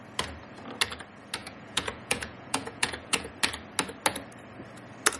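Typing on a computer keyboard: about a dozen separate key clicks, roughly two a second, as a short command is keyed in. A louder last keystroke near the end enters the command.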